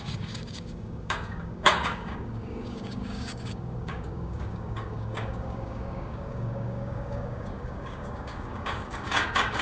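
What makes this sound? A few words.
bolts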